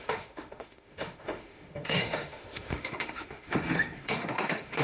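A run of clicks, knocks and rattles from things being handled and moved, busier and louder from about two seconds in.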